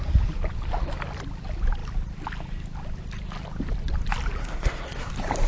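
Small waves lapping and splashing against the hull of an outrigger boat as it rocks at rest, with a steady low wind rumble on the microphone that swells near the end.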